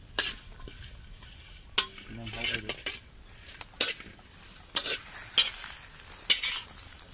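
Metal spatula scraping and stirring vegetables in a metal wok over a wood fire, a dozen or so short irregular scrapes, with a low frying sizzle between the strokes.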